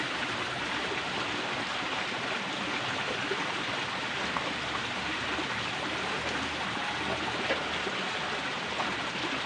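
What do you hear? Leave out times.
Water running steadily along a shallow irrigation ditch, an even rushing trickle.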